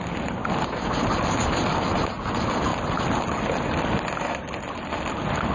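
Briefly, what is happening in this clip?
Steady rain with scattered small ticks, and a burning pine sap candle sizzling as raindrops land in the hot sap.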